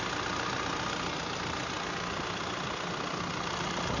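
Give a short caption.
Hino Dutro truck engine idling steadily, its level rising and falling, with a few brief knocks.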